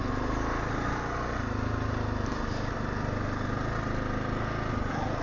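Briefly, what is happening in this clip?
Kawasaki KLR 650's single-cylinder engine running steadily as the motorcycle putts along a dirt trail at low speed.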